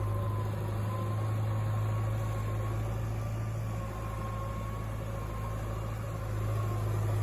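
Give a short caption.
JCB 3DX backhoe loader's diesel engine running and revving under load as the front loader bucket works a pile of gravel, the engine rising and falling with the work.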